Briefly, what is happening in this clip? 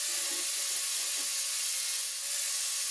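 Angle grinder with an abrasive disc grinding a steel bayonet blade, running steadily with a constant whine.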